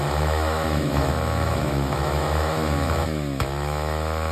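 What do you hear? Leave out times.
Honda CBF Stunner's 125 cc single-cylinder engine revving through an exhaust fitted with a spark plug that ignites the unburnt fuel to throw flame from the silencer.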